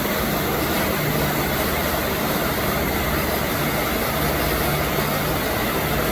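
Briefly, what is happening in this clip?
Steady rushing background noise with an uneven low rumble beneath it. No call from the tiger is heard.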